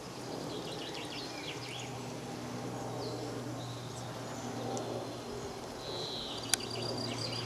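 Outdoor ambience: birds chirping now and then over a steady low hum, with one sharp click about six and a half seconds in.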